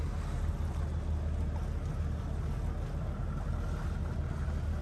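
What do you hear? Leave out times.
Tour boat's engine running with a steady low rumble, with wind blowing across the microphone.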